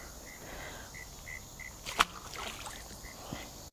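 Insects chirping in a steady, faint pulse about three times a second, with a single sharp knock about halfway through.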